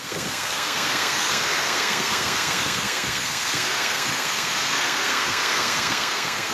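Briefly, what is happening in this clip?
Heavy rain and strong wind, a loud steady rush of noise with wind buffeting the microphone.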